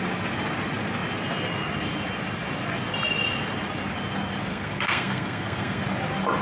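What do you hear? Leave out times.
Diesel coach engine idling, a steady low hum.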